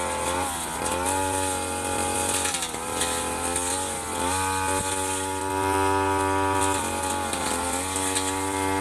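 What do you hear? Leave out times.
Stihl 3001 two-stroke backpack brush cutter running at high revs while its large blade cuts tall grass. The engine pitch dips briefly and climbs back many times.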